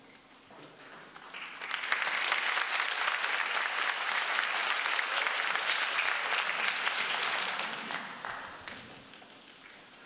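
Audience applauding in a large hall: the clapping swells about one and a half seconds in, holds steady, then dies away near the end.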